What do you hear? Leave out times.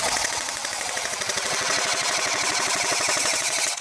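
Airsoft electric rifle firing on full auto, a rapid clatter of shots. A long burst, a brief stop, a short burst.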